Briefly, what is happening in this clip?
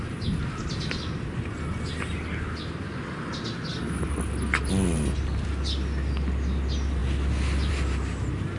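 Small birds chirping, many short high chirps scattered through the whole stretch over a steady outdoor background.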